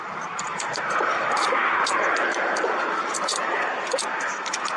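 Strong wind gusting, a rushing hiss that swells about one and a half seconds in and then eases, with scattered sharp clicks throughout.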